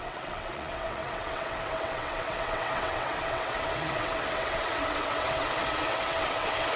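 Trenitalia E.464 electric locomotive approaching, a steady rushing noise with a high whine that grows slowly louder as it nears.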